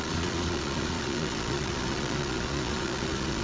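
Steady mechanical hum and hiss with a faint steady tone held throughout; no distinct tool strikes stand out.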